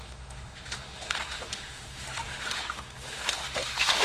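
Shallow river water sloshing and splashing around rubber boots stepping in it, with small irregular trickles and splashes. A louder splash near the end as a hand sweeps through the water over a stone.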